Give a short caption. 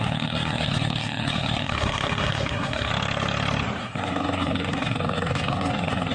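Tractor engine running steadily.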